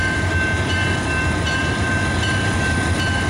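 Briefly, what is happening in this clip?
Diesel-electric freight locomotives, an EMD SD70MACe leading, pulling a grain train out of a siding. Their engines drone steadily under a few thin, steady high tones, and the sound slowly grows louder.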